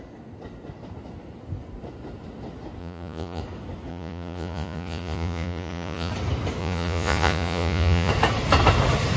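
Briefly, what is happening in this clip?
Marine Liner electric train of 223-5000 series cars passing at speed, its wheels clicking over the rail joints.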